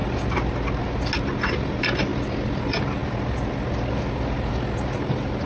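Scattered light clicks and knocks as a wooden bracket is handled against the wood-padded jaws of a steel bench vise: several in the first three seconds, the sharpest about three seconds in, and two more near the end, over a low steady hum.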